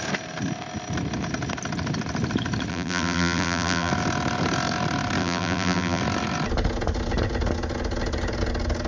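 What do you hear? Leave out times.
Decent espresso machine's pump running while it pulls an espresso shot. A few clicks come first.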